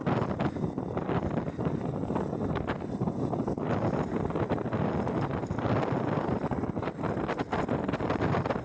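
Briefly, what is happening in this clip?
Wind rushing and buffeting over the microphone of a camera carried on a moving motorcycle, with the motorcycle's engine running underneath.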